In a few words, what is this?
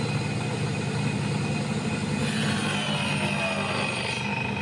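table saw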